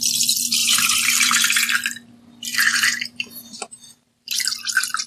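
Milk and mango pudding mixture poured from a pan through a stainless-steel mesh strainer into a glass bowl: a splashing pour for about two seconds, then two shorter trickles through the mesh.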